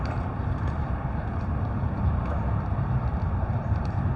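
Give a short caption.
Steady low outdoor rumble with no pitch to it, with a few faint, short high ticks scattered through it.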